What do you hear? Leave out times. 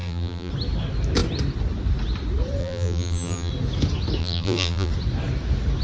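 Wind rumbling on the microphone.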